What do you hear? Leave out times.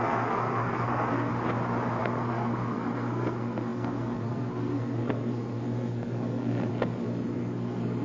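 A rushing hiss that cuts in suddenly and slowly fades, over a steady low hum, with a few faint clicks.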